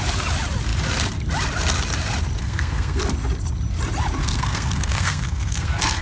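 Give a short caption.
Dry leaves and grass rustling and crunching underfoot, with scattered clicks and knocks.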